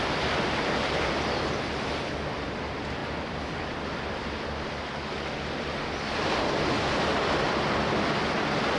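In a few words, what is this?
sea waves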